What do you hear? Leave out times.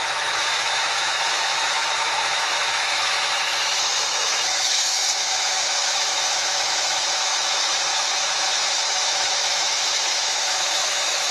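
Sawmill band saw running and cutting lengthwise through a large log.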